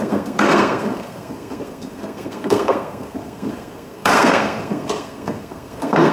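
Ford Focus plastic lower grille being pulled out of the bumper cover: four sharp plastic snaps, each trailing off briefly, as its clips and tabs pop loose.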